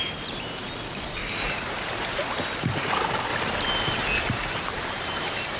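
Two small stones plopping into a lake, about a second and a half apart, over faint quiet ambience with a few brief high chirps.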